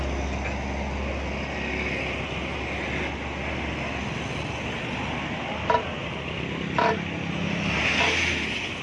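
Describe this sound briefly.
Road traffic and engine noise.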